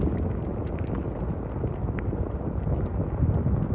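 Wind rumbling on the microphone over the rolling noise of a Ninebot self-balancing scooter's small tyres on rough, cracked asphalt, with occasional light ticks.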